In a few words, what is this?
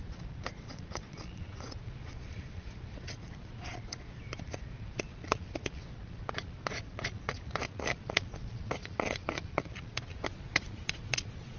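knife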